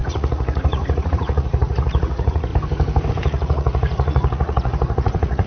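A small engine running steadily, a low even chugging of about eight pulses a second, with a thin, steady high whine above it.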